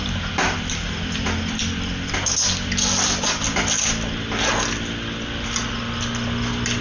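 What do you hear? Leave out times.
Close-up eating sounds.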